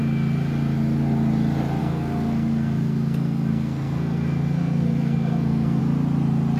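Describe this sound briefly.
Propane-powered ride-on floor scraper's engine running steadily with an even hum.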